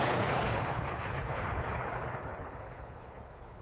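An explosive charge detonating in a field: a sudden loud blast, then a long rumble that slowly fades over about four seconds.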